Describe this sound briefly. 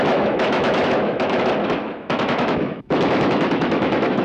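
Automatic gunfire from Sten submachine guns and a Bren light machine gun, fired in long, rapid, nearly continuous bursts with only brief breaks.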